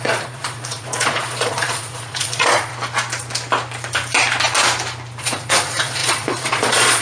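A cardboard doll box being handled and worked open by hand: irregular rustling and scraping of card, with scattered clicks and a few sharp snaps, the loudest about two and a half and four and a half seconds in.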